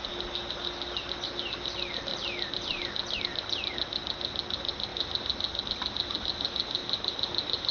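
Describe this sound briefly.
Evening insect chorus: a steady high buzz.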